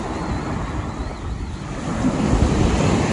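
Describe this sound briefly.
Surf breaking and washing up a shingle beach.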